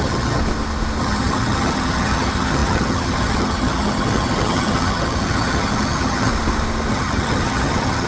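Steady wind rush, road noise and engine drone of a BMW GS motorcycle cruising at about 124 km/h in sixth gear on a wet motorway, with a constant hum underneath.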